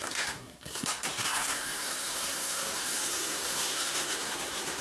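Cardboard handling: a few light knocks and rustles, then from about two seconds in a steady scraping hiss as the cut-open outer shipping carton slides up off the inner carton.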